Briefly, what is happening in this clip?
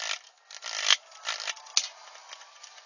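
Hand-held chisel paring wood from a mortise in a timber beam, scraping along the grain.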